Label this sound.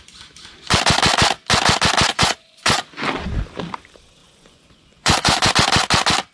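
airsoft gun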